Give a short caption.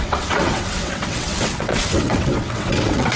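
Thin plastic bag rustling and crinkling as it is worked off an espresso machine.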